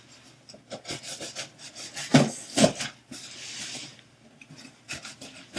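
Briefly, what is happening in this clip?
A cardboard shipping box being opened by hand: irregular scraping, rubbing and tearing of cardboard and packing paper.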